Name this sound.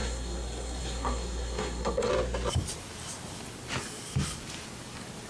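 handling sounds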